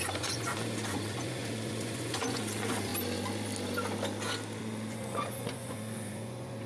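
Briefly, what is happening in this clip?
Mini excavator's diesel engine running with a steady low hum, with a few light clicks and knocks scattered through it.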